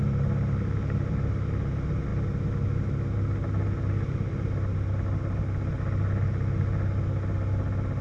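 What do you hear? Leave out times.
Light aircraft's piston engine and propeller droning steadily inside the cockpit on final approach. The engine note shifts a few times.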